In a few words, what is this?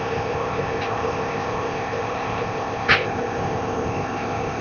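espresso machine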